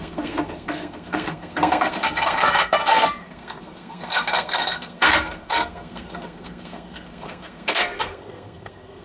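A metal cooking pot and a portable butane/propane camp stove being handled: a run of clattering knocks and clicks, densest in the first few seconds, with a few more knocks later.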